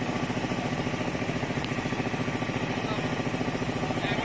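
A small engine running steadily with a fast, even pulse, with one sharp knock about two seconds in.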